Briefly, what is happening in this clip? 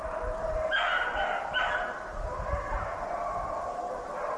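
A pack of beagles baying in chorus, several hounds' held calls overlapping, as they run a rabbit's scent trail.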